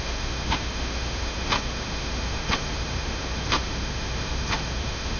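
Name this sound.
clock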